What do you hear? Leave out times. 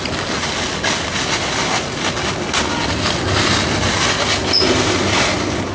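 Thin black plastic bag rustling and crinkling as it is handled and cut up with scissors, with a few sharp clicks.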